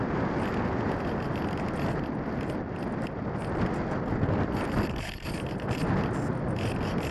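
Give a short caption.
Loud rush of wind over the onboard Mobius camera of a Taboo XL discus-launch glider in flight, with scattered clicks.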